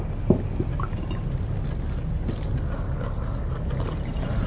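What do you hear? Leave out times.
Tea pouring into a cup from a pot, among a few light clinks of cups and crockery.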